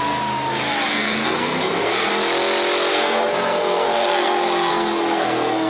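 Car engines revving hard as cars pull past doing burnouts. The engine pitch dips, climbs about one and a half seconds in and holds high.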